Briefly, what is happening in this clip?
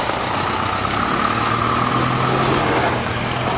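Diesel locomotive engine idling: a steady low hum with a high whine above it.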